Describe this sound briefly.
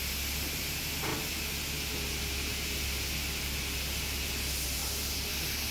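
Tata Hitachi hydraulic excavator working, its diesel engine running steadily under a loud, even hiss, with a few clanks as the bucket digs into the gravel pile.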